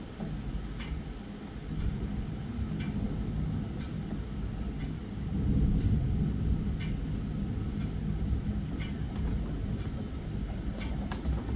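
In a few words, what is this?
thunderstorm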